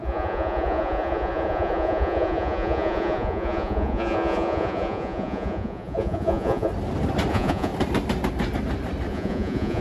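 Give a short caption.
Freight train at a grade crossing.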